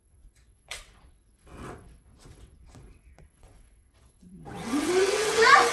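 Stainless-steel drum canister vacuum cleaner switched on about four and a half seconds in: its motor whine rises quickly in pitch as it spins up, then holds a steady high hum over loud airflow hiss. Before that there is near quiet with one sharp click about half a second in.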